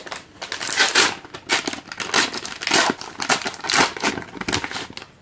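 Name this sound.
card pack wrapper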